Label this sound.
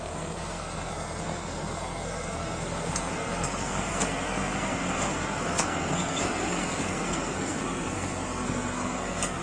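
tractor engine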